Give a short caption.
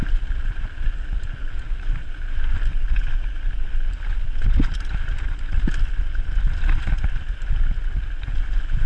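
Wind buffeting the microphone of a camera on a mountain bike descending a dirt singletrack, over a steady low rumble of knobby tyres and frequent knocks and rattles as the bike bounces over the trail.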